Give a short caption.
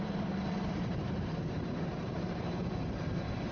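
Claas Jaguar 970 forage harvester running in the field, a steady diesel engine noise with a strong low hum.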